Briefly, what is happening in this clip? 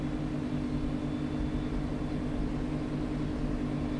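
2017 Nissan GT-R R35's 3.8-litre twin-turbo V6 idling steadily through its straight-piped Levella exhaust.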